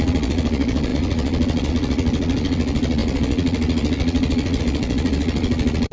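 Boat engine of a baleinière river boat running steadily under way, a strong steady hum with a fast even throb; the sound drops out for an instant near the end.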